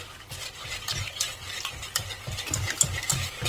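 A utensil stirring white chocolate into hot cream for a ganache, scraping and tapping against the sides of the vessel in a steady rhythm of about three strokes a second while the chocolate melts.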